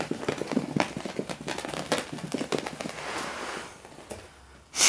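8-week-old beagle puppies scampering and tussling on carpet: a quick patter of paws and scuffling for about three seconds that fades into softer rustling, then a single short, loud burst near the end.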